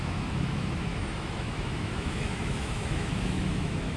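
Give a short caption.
Steady traffic noise with the low rumble of bus engines as buses pull away down the road.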